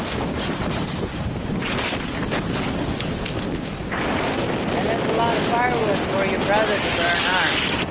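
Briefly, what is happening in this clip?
Strong wind buffeting the microphone, over surf washing onto a pebble beach.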